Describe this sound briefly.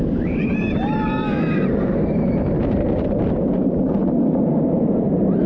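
Steady wind noise on the microphone and wheels rumbling on the track during a roller coaster ride.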